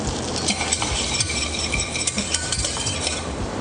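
Melted butter with cumin powder sizzling in a stainless steel saucepan; from about a second in, a metal whisk stirs it with quick, irregular clinks against the pan.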